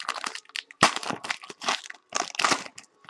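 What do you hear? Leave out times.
Foil wrapper of a trading-card pack crinkling and crackling in the hands as it is pulled open. There is an irregular run of crackles.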